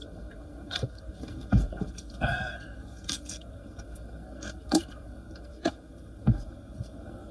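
Small handling noises: scattered light clicks and knocks, and a short sip from a paper coffee cup a couple of seconds in.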